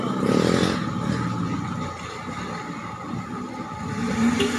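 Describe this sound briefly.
Small Suzuki Jimny 4x4s driving through a shallow river, engines revving up and down as they push through the water, with water splashing.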